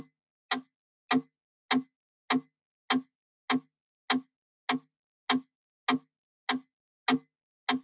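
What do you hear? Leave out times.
Wooden mechanical pendulum metronome ticking steadily at 100 beats per minute.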